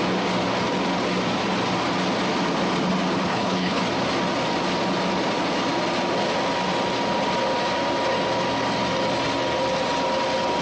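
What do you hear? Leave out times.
Animal feed pellet mill running steadily while pressing pellets. Its continuous mechanical noise carries a constant low hum and a steady higher whine.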